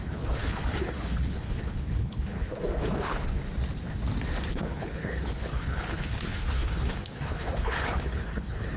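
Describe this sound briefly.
Wading through shallow marsh water among dry reeds.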